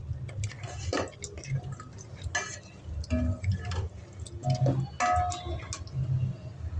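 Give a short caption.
A black spoon stirring mutton and thick masala in ghee in an enamel pot, giving irregular scrapes, soft knocks and clicks against the pot's sides and bottom. This is the bhuna stage, the meat and masala fried in ghee after the cooking water has dried off.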